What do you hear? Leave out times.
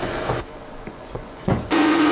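Epoxy mixing at the bench: two sharp knocks from the epoxy pump dispenser.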